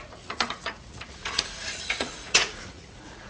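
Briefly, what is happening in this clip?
Irregular metallic clicks and clinks from a wood lathe's scroll chuck and tailstock being adjusted to seat a wooden block.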